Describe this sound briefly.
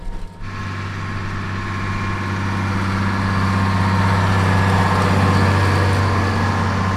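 Case IH tractor's diesel engine running steadily under load while pulling a rotary hoe through the soil, a deep steady hum.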